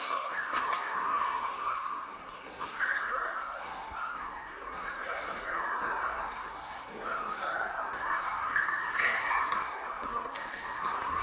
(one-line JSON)
{"title": "Oxford, Oxfordshire, UK - 'Echo!'", "date": "2012-06-19 14:17:00", "description": "Part of the 'Secret Sound' project for schools. A Year 2 class from St Barnabas Primary were taught how to use Zoom H1 recorders and sent about their school to record the ambience of locations around it. This is one of several recordings they made. The best part was the enjoyment the pupils took from activating the space or object they found.", "latitude": "51.76", "longitude": "-1.27", "altitude": "61", "timezone": "Europe/London"}